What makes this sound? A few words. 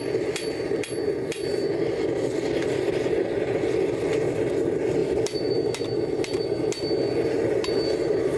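hammer on anvil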